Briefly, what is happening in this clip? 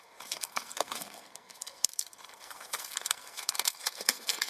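Cardboard toy boxes with plastic inserts being opened by hand: irregular crinkling, tearing and rustling, with many small clicks and knocks of plastic as the toy trains are pulled free.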